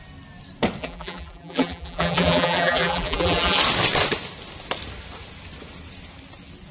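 A cut limb of a trembesi (rain tree) cracking sharply several times as it breaks away. About two seconds in comes a loud crash of branches and leaves lasting about two seconds as it falls through the foliage to the ground, then fades.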